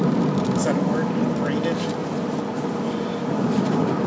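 Road noise inside a moving car on a highway: a steady rumble from the tyres and engine.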